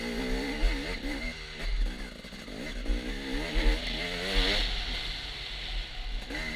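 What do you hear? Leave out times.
Dirt bike engine revving up and down again and again as the rider accelerates and backs off along a trail, with a few sharp knocks.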